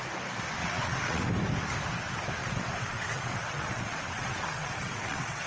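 Wind blowing across a phone microphone outdoors: a steady hiss, with a stronger low gust buffeting the microphone about one and a half seconds in.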